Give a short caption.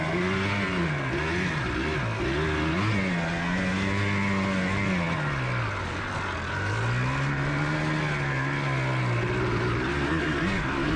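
Single-cylinder two-stroke engine of a 1994 Yamaha Blaster 200 quad being ridden, revving up and falling back again and again.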